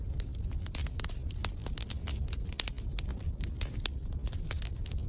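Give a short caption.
Wood fire crackling in a fireplace: a steady low rumble under dense snaps and pops.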